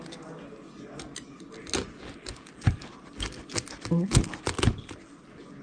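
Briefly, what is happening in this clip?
A knife cutting through the crisp crackling skin of roasted pork belly on a wooden board.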